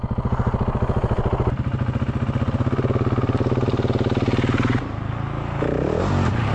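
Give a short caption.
Husqvarna 701 Enduro's single-cylinder engine running and revving as the bike is ridden off along a dirt track, the engine note shifting up and down, with abrupt changes in sound at several edit cuts.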